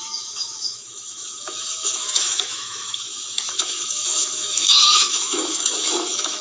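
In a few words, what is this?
goat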